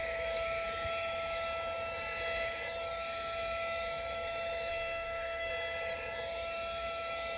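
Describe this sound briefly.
JOMO Living handheld cordless vacuum cleaner running at a steady speed: a high motor whine over the hiss of air drawn in through its nozzle as it works over a car's floor mat.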